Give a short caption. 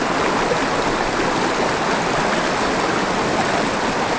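Small mountain creek running over rocks: a steady, even rush of flowing water.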